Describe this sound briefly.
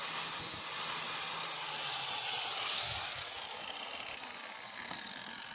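Makita angle grinder with a cut-off wheel grinding into a steel axe head, a steady high whine and hiss.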